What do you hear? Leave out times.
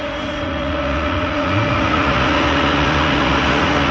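Electric-drive Sennebogen 870 crawler material handler working its clamshell grab.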